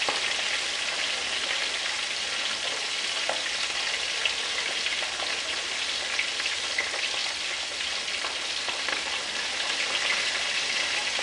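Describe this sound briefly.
Whole basasong fish deep-frying in bubbling oil in a round electric frying pan.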